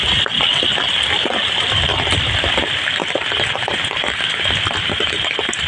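Heavy rain pouring steadily: a dense hiss of countless drops striking standing water and wet ground.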